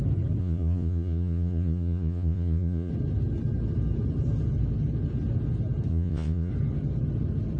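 Steady cabin drone of an ATR twin-turboprop airliner's engines and propellers during the landing approach, a low even running rumble with faint steady whining tones above it. A single sharp click about six seconds in.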